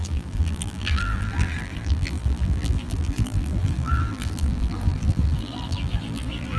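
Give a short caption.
Red squirrel gnawing and crunching a walnut held in its paws: quick, irregular sharp clicks.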